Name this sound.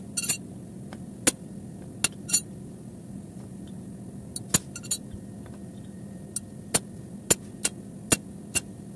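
hand tool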